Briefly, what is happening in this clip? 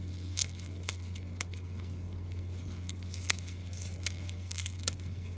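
Fresh dill stems being snapped and pulled off the plant by hand: a dozen or so short, sharp, irregular snaps with rustling of the feathery leaves, over a steady low hum.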